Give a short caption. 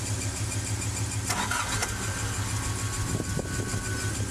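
Toyota 4A-GE four-cylinder engine running at a steady, fast idle, which the crew puts down to warming up.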